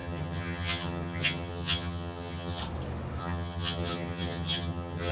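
Close eating sounds of buckwheat noodles: small wet clicks of chewing and chopsticks through the first few seconds, then a louder slurp of noodles near the end.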